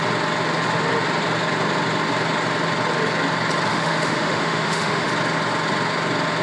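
Steady city street noise with a constant low hum, even and unchanging throughout, with a few faint high ticks about halfway through.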